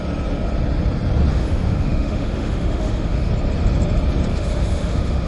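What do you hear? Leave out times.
A motorcycle riding at a steady cruise: engine and road noise, with wind on the microphone, holding an even level throughout.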